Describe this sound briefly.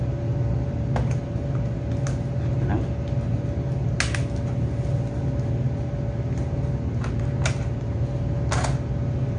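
Small scissors cutting the plastic shrink-wrap on a boxed face mask: scattered sharp snips and plastic rustles over a steady low hum.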